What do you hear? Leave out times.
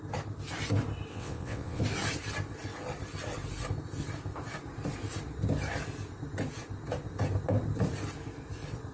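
Silicone spatula stirring and scraping a dry, crumbly mix of roasted flour, ghee and sugar around a nonstick frying pan: irregular rubbing, rasping strokes with occasional light knocks against the pan.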